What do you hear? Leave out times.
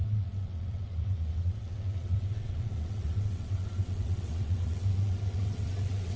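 Union Pacific diesel-electric freight locomotives rumbling as an intermodal train approaches.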